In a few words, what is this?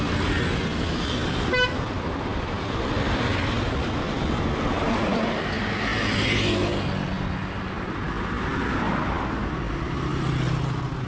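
road traffic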